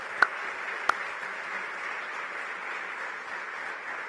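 Audience applauding steadily, a dense patter of many hands, with a few sharper single claps standing out in the first second or so.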